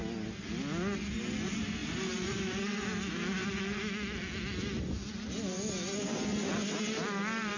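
Small two-stroke youth motocross bike engines running on the track, the pitch rising and falling over and over as the riders work the throttle and shift through the turns.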